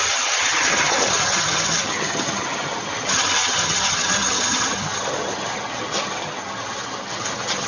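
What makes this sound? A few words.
toy crane motor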